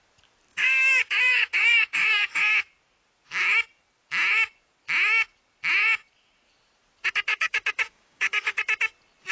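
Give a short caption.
Duck quacking.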